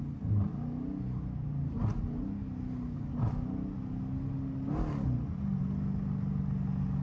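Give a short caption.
Dodge Challenger R/T's 5.7-litre Hemi V8 heard from inside the cabin while driving.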